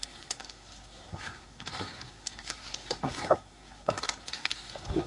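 Sticky PVA-glue slime being kneaded and pressed by hand on a tabletop: faint, irregular little clicks and squelches as it pulls away from the hands and the table.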